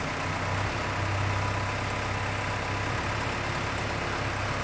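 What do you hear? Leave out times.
Case 580 Super L Series 2 loader/backhoe's four-cylinder diesel engine idling steadily.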